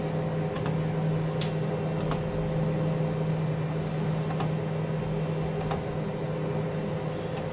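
A few scattered clicks and keystrokes on a laptop as a setting is entered, heard over a steady low hum.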